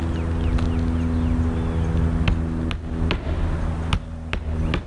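Claw hammer striking roofing nails into a newly set asphalt shingle: six sharp strikes in two quick groups of three, starting about halfway through, over a steady low background hum.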